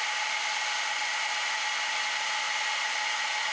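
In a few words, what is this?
lathe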